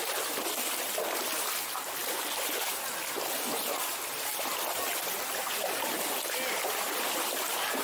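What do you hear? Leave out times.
Stream water running and splashing, a steady rushing hiss with irregular small splashes.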